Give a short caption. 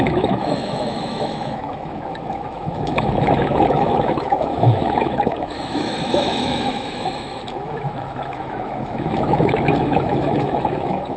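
Scuba divers breathing through their regulators underwater.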